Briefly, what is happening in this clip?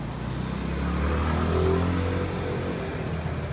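A motor vehicle passes close by on the street.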